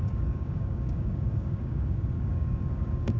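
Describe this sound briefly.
Cabin noise inside a Boeing 787-10 airliner on its approach to land: a steady low rumble of the engines and rushing air.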